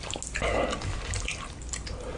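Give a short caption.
A person eating close to the microphone: wet chewing and smacking with occasional louder slurps, from bulgogi hot pot with glass noodles and kimchi.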